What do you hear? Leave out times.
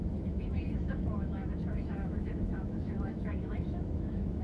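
Steady low engine and airflow roar inside an airliner cabin during the climb after takeoff, with a voice talking over it throughout.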